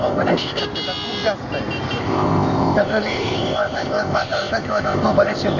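A man talking close to a microphone on a street, with traffic noise behind him and short vehicle-horn toots about half a second in and again around two and a half seconds in.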